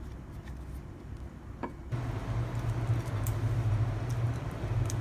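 Kitchen scissors cutting through a boiled chicken, starting about two seconds in, with sharp clicks of the blades, two of them standing out about a second and a half apart, over a steady low hum.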